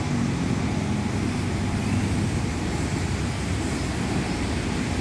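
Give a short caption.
Several helicopters flying over together.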